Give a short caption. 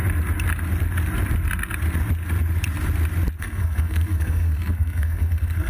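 Steady deep rumble of wind and road vibration picked up by a GoPro Hero 2 on the seat post of a moving bicycle, with an occasional sharp knock from a bump in the road.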